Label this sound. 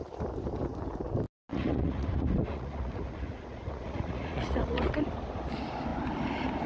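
wind noise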